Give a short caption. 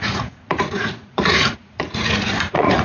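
A run of about fifteen short scraping or rasping strokes in quick, irregular succession.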